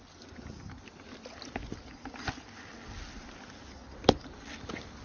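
A mesh dip net handled over wet rocks and a bucket of small fish: low splashing and rustling with scattered light knocks, and one sharp knock about four seconds in.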